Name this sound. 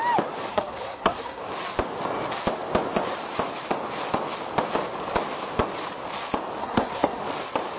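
fireworks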